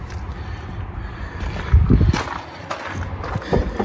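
Low rustling, shuffling and handling noise as someone climbs down out of a van's cab, with a louder bump about two seconds in and a smaller one near the end.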